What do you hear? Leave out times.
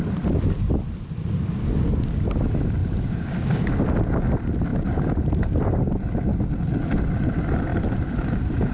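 Wind buffeting a sled-mounted GoPro's microphone over the steady rushing scrape of dog-sled runners gliding on packed snow as the team runs.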